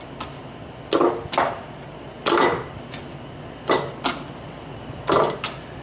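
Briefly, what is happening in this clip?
Kitchen knife knocking on a plastic cutting board as raw chicken breast is cut into chunks.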